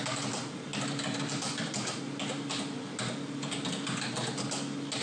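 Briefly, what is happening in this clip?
Typing on a computer keyboard.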